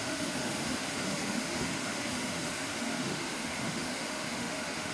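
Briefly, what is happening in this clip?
A 30 kg chocolate melanger running, its electric drive turning the stainless drum as it grinds cocoa shells: a steady whirring grind with a thin, faint high whine over it.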